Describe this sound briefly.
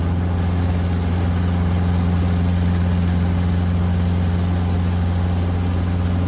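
A helicopter taking off and flying away, heard from the ground as a pitched rotor and engine sound.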